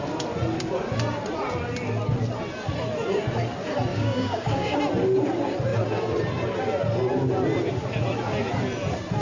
tolpuddle festival, pva mediaLab
soundscape, processions, field recording
Dorset, UK